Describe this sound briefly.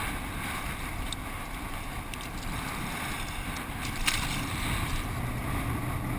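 Wind buffeting a head-mounted camera's microphone out on an open tidal flat.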